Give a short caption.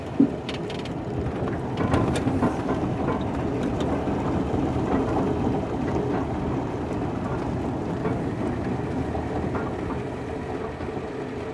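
1936 Hudson Terraplane's straight-six engine running while the car drives, heard from inside the cabin along with road noise.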